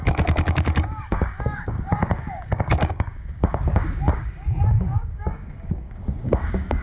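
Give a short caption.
Paintball markers firing rapid strings of shots, the strings starting and stopping throughout.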